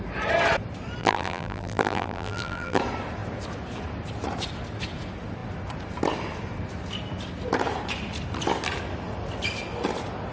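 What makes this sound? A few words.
tennis ball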